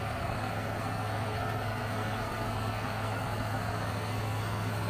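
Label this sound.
tractor engine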